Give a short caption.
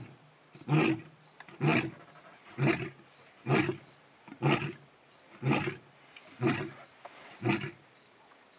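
Male lion calling with a roaring bout.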